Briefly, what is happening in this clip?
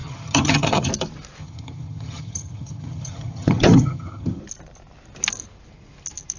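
A largemouth bass being fought and landed beside a fishing kayak: a string of irregular splashes, rustles and handling knocks against the kayak.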